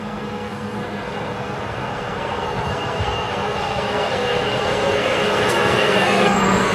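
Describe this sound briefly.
Mercedes-Benz GenH2 hydrogen fuel-cell truck driving past.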